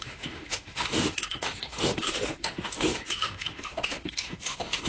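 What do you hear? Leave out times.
Close-up eating sounds of two people chewing and lip-smacking on stuffed flatbreads, with a spoon sipping from a glass bowl and utensils clinking on dishes now and then.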